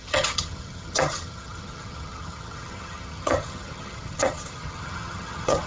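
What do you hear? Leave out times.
Kitchen knife chopping small sweet peppers on a plastic cutting board: six sharp knocks, spaced unevenly.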